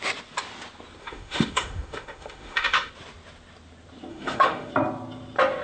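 Metal knocks and clanks as a Honda GX200 engine is set down and shifted on a rototiller's steel mounting plate. A few light knocks come first, then louder clanks that ring briefly about two-thirds of the way in.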